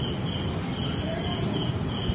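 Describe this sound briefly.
Insects chirping steadily.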